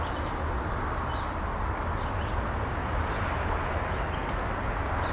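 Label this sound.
outdoor ambience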